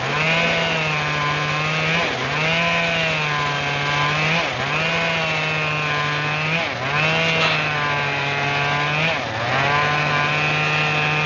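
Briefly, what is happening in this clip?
Homemade engine-driven circular saw running and cutting through a log.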